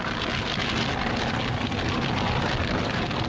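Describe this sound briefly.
Large wooden bonfire crackling densely as it burns, over a heavy low rumble of wind on the microphone.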